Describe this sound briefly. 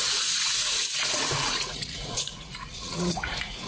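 Kitchen tap running into an aluminium pot while a hand scrubs rice grains in the water.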